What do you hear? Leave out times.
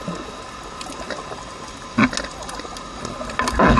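Muffled underwater water noise picked up by a submerged camera, with bubbling and gurgling swirls as a swimmer kicks near the surface.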